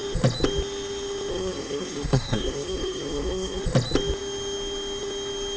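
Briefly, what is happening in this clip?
3D printer stepper motors whining steadily as the print head moves.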